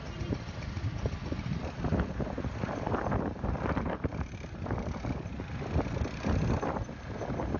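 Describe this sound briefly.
Quad bike (ATV) engines running as the quads ride along a dirt track, with a dense, uneven low rumble.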